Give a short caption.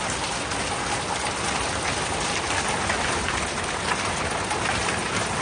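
Hail mixed with rain falling on a wooden deck: a dense patter of small hailstone ticks over a steady rain hiss.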